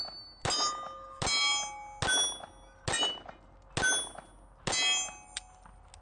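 Bersa Thunder 380 pistol firing .380 ACP rounds in steady succession, about seven shots a little under a second apart. Each shot is followed by the ringing of a hit steel plate target. The shooting stops about five seconds in.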